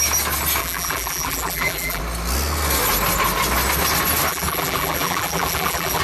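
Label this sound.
bulldozer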